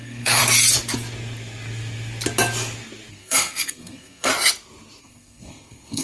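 A metal spoon scraping and clinking against a ceramic serving bowl of curry: one longer scrape near the start, then several short, separate clinks.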